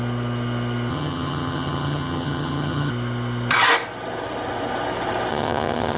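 Drilling machine's motor running with a steady hum. Nearly four seconds in comes a short loud clatter, after which the hum gives way to a rougher, uneven running noise, as the spindle is slowed for a larger drill bit.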